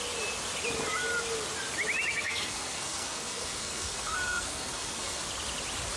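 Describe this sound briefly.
Birds calling over a steady hiss of rushing water.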